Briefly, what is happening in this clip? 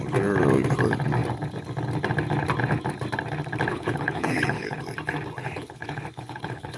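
Chinese dwarf hamster running in a plastic exercise wheel, the spinning wheel rattling steadily.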